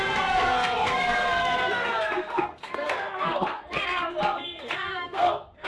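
A loud drawn-out vocal cry held for about two seconds and sinking slightly in pitch, then choppy excited vocalising mixed with sharp hand claps.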